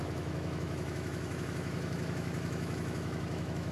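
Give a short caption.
Electric motor driving a test-rig pump, fed by a variable speed drive at 30 Hz.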